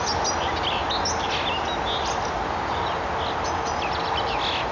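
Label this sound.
birds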